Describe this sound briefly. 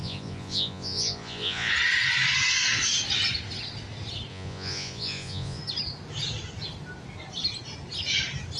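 Small birds chirping and tweeting throughout, with three louder, rougher bird calls standing out.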